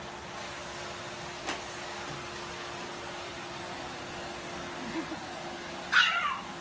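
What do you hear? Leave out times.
Numatic Hetty cylinder vacuum cleaner running with a steady hum.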